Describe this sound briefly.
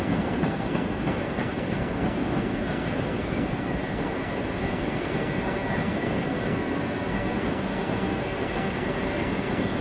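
Coal hopper cars of a Norfolk Southern freight train rolling steadily past: a continuous rumble and clatter of steel wheels on the rails, with faint steady ringing tones over it.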